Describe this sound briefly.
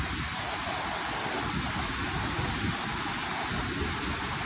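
Waterfall pouring over rock ledges into a plunge pool: a steady, even rush of falling water.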